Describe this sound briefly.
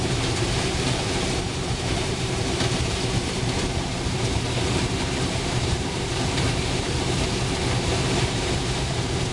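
International 1480 axial-flow combine running steadily under load while harvesting corn, heard from inside the cab: an even drone of the engine and machinery with a steady low hum.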